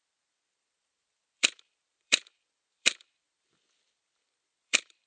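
Airsoft gun firing five single shots, each a short sharp crack: three in quick succession, a pause, then two more.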